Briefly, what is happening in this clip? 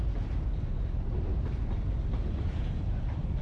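Freight train wagons rolling past close by: a steady rumble of steel wheels on the rails, with occasional clacks over rail joints.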